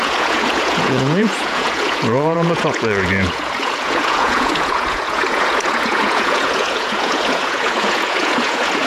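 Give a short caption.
Shallow river rushing steadily over a stony riffle.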